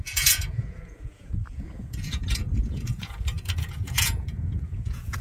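Steel latch on a rusty tube-steel farm gate worked by hand, clanking and clinking metal on metal as the gate is unlatched and moved. The loudest clank comes under half a second in, with further clinks about two and four seconds in, over a steady low rumble.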